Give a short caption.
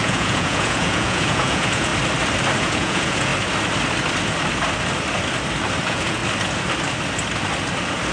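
Steady rain falling during a thunderstorm, heard through a window.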